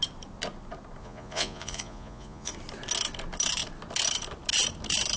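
Socket ratchet clicking as the brake calliper's mounting bolts are nipped up. A few scattered clicks come first, then from about two and a half seconds in, five short bursts of rapid ratcheting about half a second apart.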